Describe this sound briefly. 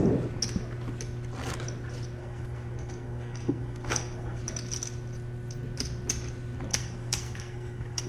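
Poker chips clicking as players handle and shuffle their stacks at the table: scattered light clicks, irregular, over a steady low hum.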